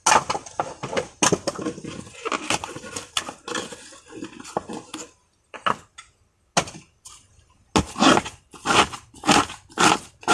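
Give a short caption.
Coconut meat being pried and scraped out of the hard shell with a hand tool for copra: quick runs of sharp cracking and crunching strokes.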